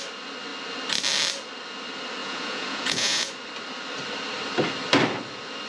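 MIG welder laying three short tack welds on sheet metal, each a brief hiss well under half a second long, about one and a half to two seconds apart. Two sharp knocks follow near the end.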